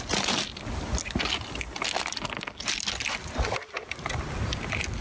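Irregular crunching and clicking of close handling noise, with gravel ballast shifting and rattling under hand or foot.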